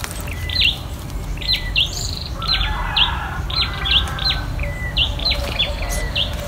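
A small bird chirping over and over: short, high, falling chirps, often in pairs, a couple every second, over a low rumble.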